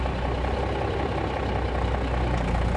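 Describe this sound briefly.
Diesel engine of a cab-over semi tractor running steadily at a low, even speed.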